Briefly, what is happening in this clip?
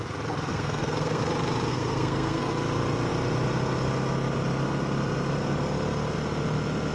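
Motor vehicle engine running steadily at road speed over wind and road noise.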